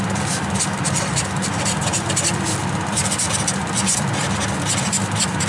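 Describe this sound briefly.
Pen writing on paper: a run of short, quick scratchy strokes as a line of handwriting is written, over a faint steady low hum.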